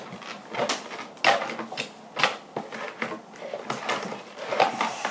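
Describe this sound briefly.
Irregular clicks, knocks and rustles of cardboard and plastic packaging being handled as a toy trailer is taken out of its box.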